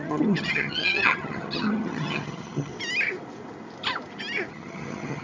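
Lion cubs mewing: a series of short, high-pitched calls with wavering pitch, coming every half second or so.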